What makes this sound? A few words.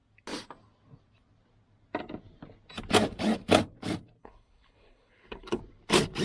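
cordless drill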